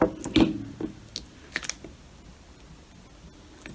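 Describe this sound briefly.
Light clicks and taps of small objects handled on a tabletop while a hot glue gun is set down and a small piece is pressed into place.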